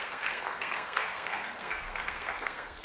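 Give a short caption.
Audience applauding.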